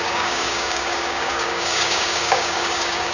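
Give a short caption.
Egg sizzling in oil in a nonstick frying pan as a wooden spatula stirs and scrapes it.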